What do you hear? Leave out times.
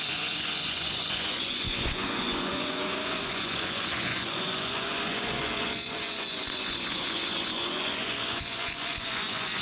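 Handheld angle grinder with a trimming disc running continuously, grinding down the horn of a cow's hoof, with a steady high whine.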